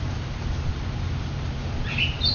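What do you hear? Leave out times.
Wild birds singing.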